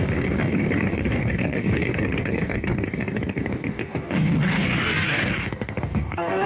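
Anti-aircraft guns firing a dense barrage of rapid shots, with a louder blast of noise about four seconds in.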